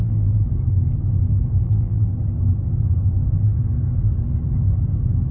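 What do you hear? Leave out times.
Steady low rumble of road and engine noise inside a car's cabin at highway speed.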